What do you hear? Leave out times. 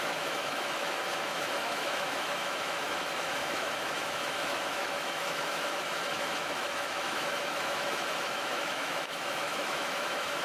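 Water boiling hard in a steel tank heated by a SunCell molten-gallium reactor and giving off steam: a loud, steady churning noise, with a steady machine hum running through it.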